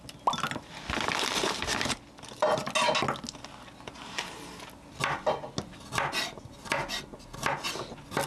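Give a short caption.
Chef's knife slicing peeled garlic cloves thin on a wooden cutting board.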